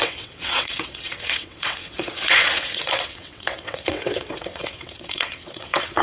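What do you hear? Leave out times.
Brown paper mailer envelope being handled and pulled at by hand: irregular crinkling and crackling of the stiff paper, in scattered short bursts, as it resists being opened.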